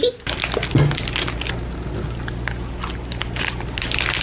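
Clear plastic snack wrapper crinkling and crackling in the hands while a pastry is bitten through it, over a faint low steady hum.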